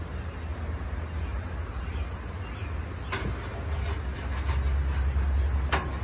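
Steady low rumble and noise from outdoors at an open gas grill, with two sharp clicks about two and a half seconds apart as the chicken on the grill is worked on.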